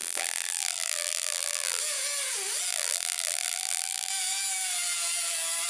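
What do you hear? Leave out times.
Small handheld cut-off tool with a thin abrasive wheel cutting and notching a steel bar, in four long runs with short pauses between. Its high whine sags and wavers in pitch as the wheel bites into the metal.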